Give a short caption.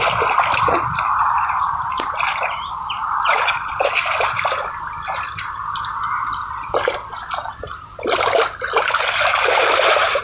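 Shallow muddy paddy water sloshing, splashing and trickling as hands grope through the mud for fish.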